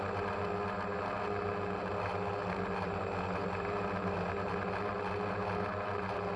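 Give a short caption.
Steady buzz of a small drone's motors and propellers at one pitch.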